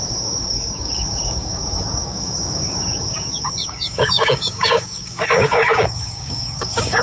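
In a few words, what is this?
chicken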